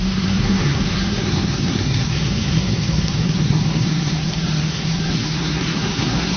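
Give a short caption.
2003 Chevrolet S10's 4.3-litre V6 starting: a brief crank.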